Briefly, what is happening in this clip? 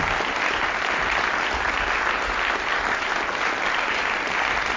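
Sustained applause from a large concert audience, many hands clapping in a dense, steady patter.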